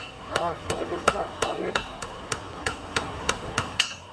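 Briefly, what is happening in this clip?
A steady rushing background noise.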